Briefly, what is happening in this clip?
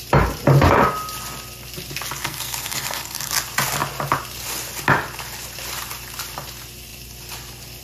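Food being handled at a kitchen counter: a plastic bag crinkling and a few sharp knocks of containers and dishes, over a faint steady hiss.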